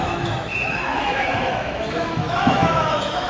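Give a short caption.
Echoing gymnasium ambience: many players' voices chatting and calling out across the courts.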